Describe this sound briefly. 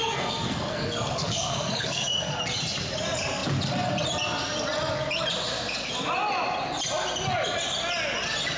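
Basketball game sounds in a large gym: a ball bouncing on the hardwood court as it is dribbled, with players and spectators calling out indistinctly, all echoing in the hall.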